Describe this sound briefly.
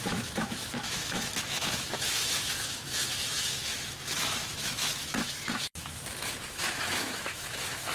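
Plastic gloves and a plastic sheet crinkling and rustling as hands press and spread cooked rice.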